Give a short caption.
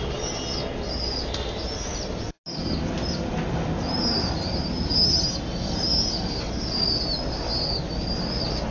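Domestic pigeons moving about a water bowl, with wings flapping and short bird calls. A continuous high, wavering twitter runs throughout over a low steady hum.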